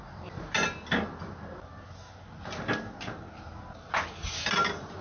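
A metal kitchen utensil clinking against a wok and a ceramic plate as boiled prawns are lifted out and set down: about six separate sharp clinks, the loudest near the end.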